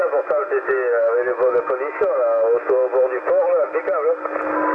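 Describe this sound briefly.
Another operator's voice received over upper sideband on CB channel 27 (27.275 MHz), played through the Yaesu FT-450 transceiver's speaker: thin, narrow-band speech over steady hiss.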